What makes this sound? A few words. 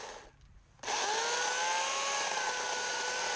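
electric chainsaw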